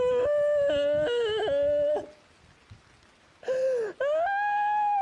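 A singer's wordless vocalise in a slow ballad: long held notes that step up and down between pitches, a pause with a breath, then one long note that swells and holds.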